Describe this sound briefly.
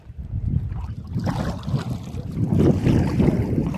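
Water splashing and sloshing as a person in waders moves and handles a trapped beaver in shallow water.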